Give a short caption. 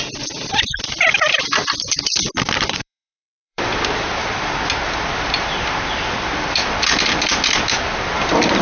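Metallic clicking and rattling from a handheld circular saw as its depth-of-cut lever and base plate are worked, in uneven bursts.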